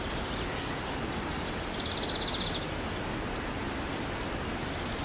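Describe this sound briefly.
Several birds chirping, with a few short trills now and then, over a steady outdoor background noise.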